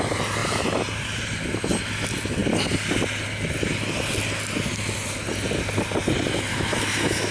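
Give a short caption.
Caterpillar Challenger MT865C tracked tractor's diesel engine running steadily while pulling a cultivator.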